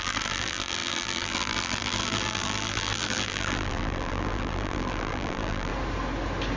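Ridgid oscillating multi-tool with a scraper blade running, scraping peeling enamel off painted wood: a steady buzz with a rasping hiss. About three seconds in it drops to a quieter, duller hum.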